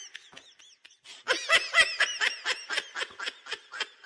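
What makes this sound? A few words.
crash and laughter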